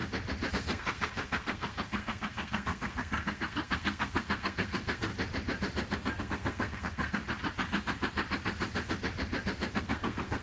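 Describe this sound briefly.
GWR Manor class 4-6-0 steam locomotive working a passenger train.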